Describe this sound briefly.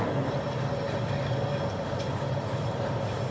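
Belt-driven metal lathe running steadily while a tool bit faces the steel flange end of a truck axle shaft, cutting off curled chips. A steady low hum carries a steady mid-pitched tone, with a few faint clicks.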